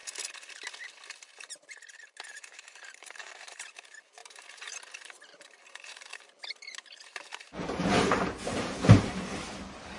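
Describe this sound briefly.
Paper packing and a cardboard box rustling and crinkling as a wrapped potted plant is worked free inside a tall shipping box, with scattered scratchy clicks.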